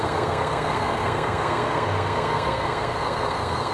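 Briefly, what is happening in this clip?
Steady running and hiss of a railway engine at rest, even in level throughout.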